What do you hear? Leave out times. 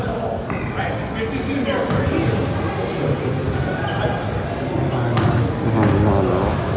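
Gym crowd ambience: many voices talking at once, echoing in a large hall, with a basketball bouncing on a hardwood floor.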